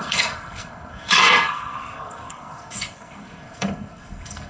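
Metal clanking as a steel bracket plate and dimple die are worked flat: one sharp, ringing clank about a second in, among a few lighter clinks.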